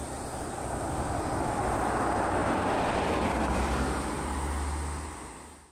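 Mercedes-Benz GLS 400 d 4MATIC SUV, with a six-cylinder diesel, driving past. Its tyre and engine noise swells to a peak about two and a half seconds in and then fades as it moves away, before cutting off suddenly near the end.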